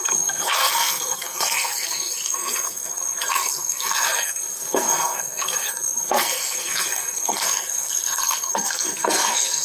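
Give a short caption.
Wooden spoon stirring pasta in a thick white cream sauce with grated cheese in a metal pan: irregular wet squelching with scattered knocks and scrapes of the spoon against the pan.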